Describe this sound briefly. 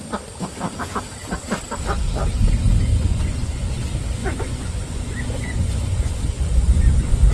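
Domestic ducks quacking. Scattered calls come first.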